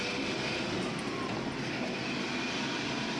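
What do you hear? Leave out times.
Car driving on an asphalt road, heard from inside the cabin: steady engine and tyre road noise, with a few brief clicks or knocks.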